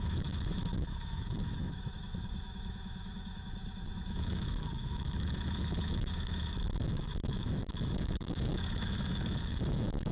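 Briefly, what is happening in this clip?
Motorcycle engine running under way with heavy wind buffeting on the microphone, recorded from the bike itself.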